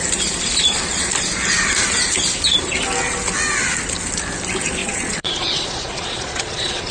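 Wet squelching and sloshing of a hand kneading cow dung into cow urine in a plastic bucket, with scattered small clicks. Birds chirp in the background.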